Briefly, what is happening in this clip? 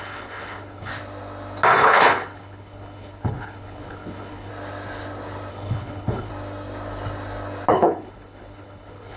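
Wooden rolling pin knocking on and rolling over a hard floured worktop as scone dough is re-rolled. A handful of sharp knocks.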